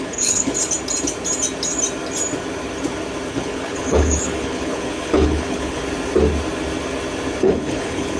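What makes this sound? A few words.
lathe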